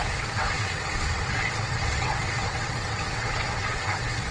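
Oily tomato stew simmering and sizzling in a nonstick pan while a wooden spatula stirs it, over a steady low hum.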